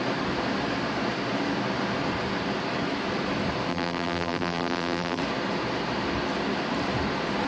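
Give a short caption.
Steady hiss of background room noise, even throughout, with no distinct events.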